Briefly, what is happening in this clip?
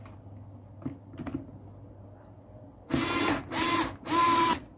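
Electric screwdriver tightening the terminal screw that clamps the neutral wire in a circuit breaker's N terminal.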